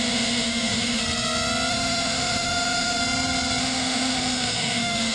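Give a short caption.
Four brushless motors and propellers of an FPV250 racing quadcopter, recorded from its onboard camera, whining steadily in flight. The pitch drifts up and down with the throttle.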